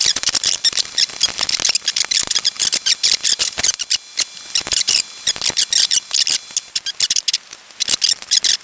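Hands handling the parts of an original iMac keyboard during reassembly: a quick, irregular run of small plastic clicks, taps and rustles.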